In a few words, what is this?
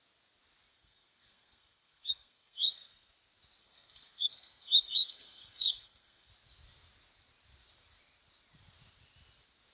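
seedeater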